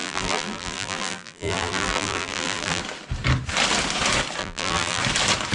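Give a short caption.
Plastic bags and packaging rustling and crinkling as they are handled and rummaged through, with sharper cracks and snaps mixed in. The handling pauses briefly a few times.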